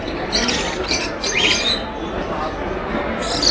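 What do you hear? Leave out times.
Caged budgerigars and other pet parrots chirping and squawking in several short, high bursts over a steady background din of more birds.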